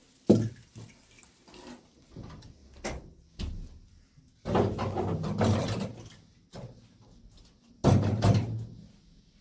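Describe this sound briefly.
Firewood being pushed into a sheet-metal barrel stove: irregular knocks, scrapes and clanks of wood and metal.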